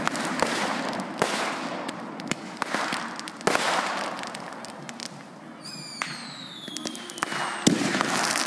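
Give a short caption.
Aerial fireworks going off in quick succession.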